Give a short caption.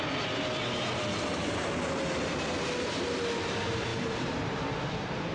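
Jet engines of a Boeing 777-300 airliner running loud and close.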